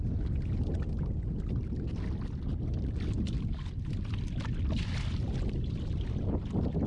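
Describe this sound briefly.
Wind rumbling on the microphone over water sloshing around a small wooden outrigger boat, with scattered clicks and knocks throughout.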